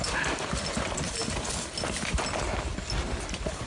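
Footsteps walking on a dry dirt trail: irregular light crunches and taps, over a low rumble.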